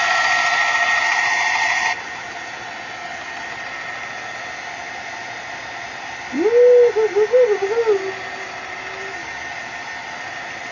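Handheld craft heat tool blowing hot air to dry wet watercolour paint. It runs loud and steady, then drops to a quieter steady blow about two seconds in. A short hum from a woman's voice comes in about halfway through.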